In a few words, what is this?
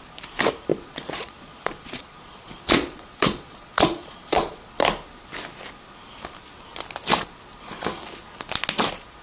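slime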